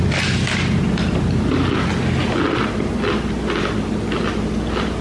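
Chewing of crisp Nature Valley White Cheddar Savory Nut Crunch bars, made of roasted peanuts and rice flour: a run of crunches about two a second, growing fainter toward the end.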